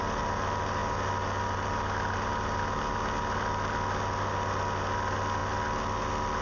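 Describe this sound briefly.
Tandem paramotor trike's engine and propeller running steadily at a constant pitch.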